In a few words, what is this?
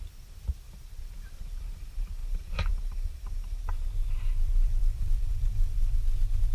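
motorboat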